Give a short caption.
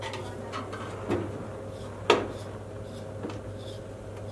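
Metal rotisserie spit of a Napoleon gas grill clanking as it is seated in the rotisserie brackets and motor.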